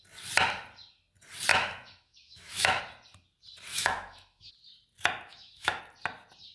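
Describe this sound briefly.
Chef's knife slicing a peeled raw potato into sticks on a wooden cutting board, each stroke a crisp cut ending in a knock on the board.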